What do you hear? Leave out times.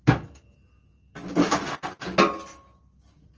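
Clattering and knocking of stripped metal microwave parts and a cardboard box being handled and set down on a workbench, in several bursts.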